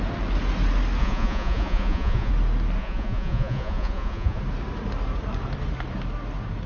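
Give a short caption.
Street traffic noise.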